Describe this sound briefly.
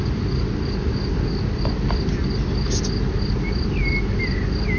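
Steady low rumble.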